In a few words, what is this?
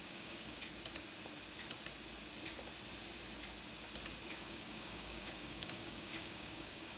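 clicks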